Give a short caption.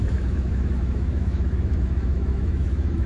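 Alexander Dennis Enviro400H hybrid double-decker bus driving along, heard from inside the cabin: a loud, steady low drone of the engine and drivetrain with road noise.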